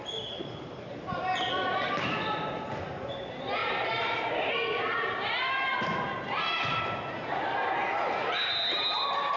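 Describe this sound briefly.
A volleyball rally in a school gymnasium: the ball is struck and smacked several times. Players and spectators shout and cheer in high voices throughout, with long held calls late on, all echoing around the hall.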